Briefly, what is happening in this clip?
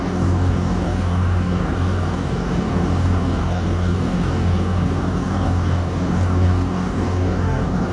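Snapper Z Rider Pro Cruiser commercial zero-turn mower running at high throttle while mowing, a loud, steady engine drone with a strong low hum, heard from the operator's seat.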